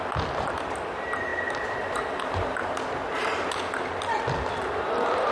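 Table tennis ball clicking off the rackets and the table in a rally: a series of sharp, irregularly spaced knocks over the steady background noise of the hall.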